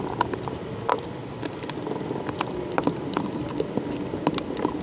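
Scattered small clicks and taps of a screwdriver and the laptop's metal and plastic parts being handled during reassembly, the sharpest about a second in, over a faint steady hum.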